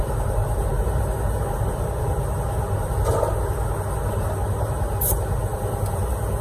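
Steady low rumble of a running motor, with a light clink about halfway through and a brief high hiss near the end as the spray gun and air hose are handled.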